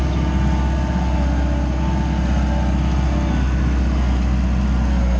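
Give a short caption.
Wacker Neuson 901s skid steer loader's 50 kW diesel engine running steadily under load, heard from the operator's cab, with a whine that wavers in pitch over the engine note.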